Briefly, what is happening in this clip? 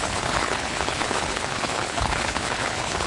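Heavy rain falling steadily.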